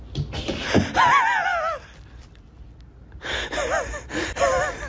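Two breathy, high-pitched vocal cries with a wavering pitch, each about a second and a half long, the first about half a second in and the second about three and a half seconds in.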